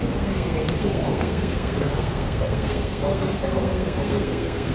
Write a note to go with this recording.
members of the Besenballett (broom ballet), a sound performance project by artist katrinem, rehearsing in the hallway, entrance ambience before opening, (Sony PCM D50, Primo EM272)